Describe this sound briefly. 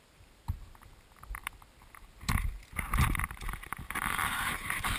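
Kayak being paddled on calm sea.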